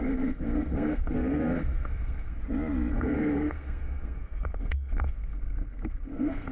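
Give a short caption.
Dirt bike engine running hard, its pitch rising and falling over and over as the throttle is opened and rolled off.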